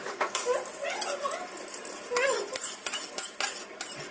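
Kitchen utensils clinking: a metal spoon tapping and scraping against jars and pots in a run of sharp, irregular clinks. A few short, high, rising vocal squeaks come in between, near the start and about halfway through.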